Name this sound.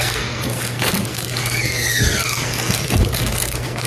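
plastic bag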